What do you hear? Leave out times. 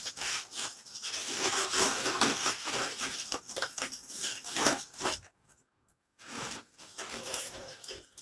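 Metal clattering and scraping as a steel pot is handled on a gas stove's grate, in a long stretch of clicks and rattles.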